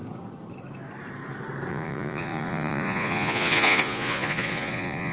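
A motorcycle passing close by: its engine and tyre noise build over about three seconds, are loudest with a rapid pulsing about four seconds in, then fall away near the end.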